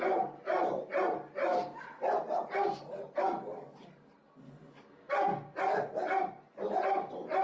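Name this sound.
dog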